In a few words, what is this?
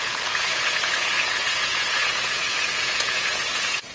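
frying fish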